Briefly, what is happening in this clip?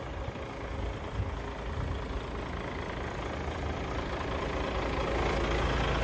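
DAF XF 106.460 tractor unit's PACCAR MX-13 six-cylinder diesel idling steadily.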